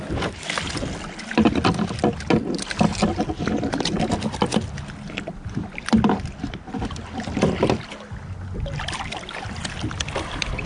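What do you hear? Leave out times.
Irregular clicks and knocks of hands and tackle on a plastic fishing kayak as a small fish is taken off the hook, over a steady low rumble.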